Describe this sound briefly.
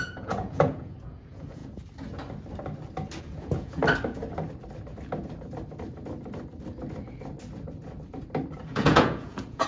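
Scattered clicks, taps and rustles of gloved hands and pliers working thermostat wires and screw terminals at a plastic Taco switching relay box, with a few sharper knocks.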